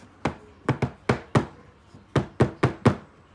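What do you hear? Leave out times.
Silicone spatula scraping thick whipped body butter out of a plastic jug into a jar, with soft scattered clicks and knocks.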